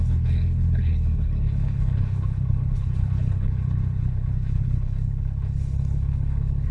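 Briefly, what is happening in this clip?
Engine of a tuned turbocharged VW Golf (about 300 hp), heard from inside the cabin, running under load at fairly steady revs.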